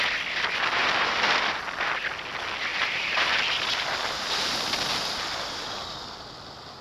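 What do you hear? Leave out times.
Wind rushing and buffeting over a handheld action camera's microphone in paraglider flight.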